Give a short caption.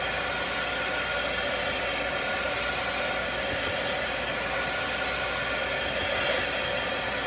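Small handheld craft dryer blowing hot air over a chalkboard stencil to dry the freshly applied chalk paste: a steady airy hiss with a faint motor whine, holding even throughout.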